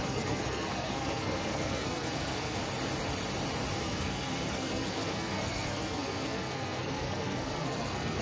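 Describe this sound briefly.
Jet aircraft noise in flight: a steady, even rushing roar of engine and airflow that does not change.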